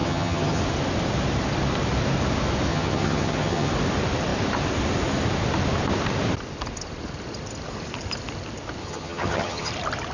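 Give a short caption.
Canoe paddling, a wooden paddle dipping and stroking with irregular knocks and splashes.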